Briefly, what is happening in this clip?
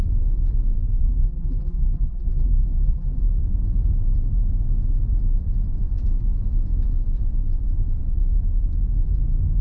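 Steady low rumble of a vehicle driving on a paved road, heard from inside the cab: engine hum and tyre noise.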